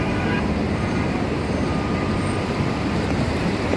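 Steady city street traffic noise: a low rumble of cars and buses running through an intersection, with a short click and a brief high tone in the first half second.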